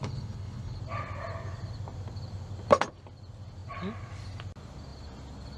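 A Dodge Dakota windshield wiper arm being worked off its pivot post by hand: small clicks and scraping, then one sharp snap about halfway through as the arm pops free.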